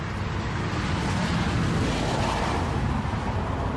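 Rain falling steadily, an even hiss that swells about one and a half seconds in and eases off again.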